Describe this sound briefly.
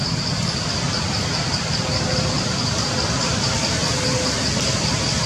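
Outdoor forest ambience: an insect trills high in a fast, even pulsing over a steady low rumble.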